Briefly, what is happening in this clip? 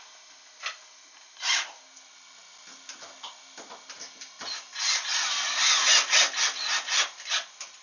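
Cordless drill-driver driving screws into hose clips and tank fittings: short runs of the motor.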